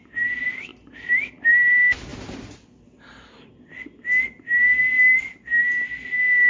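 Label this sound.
parrot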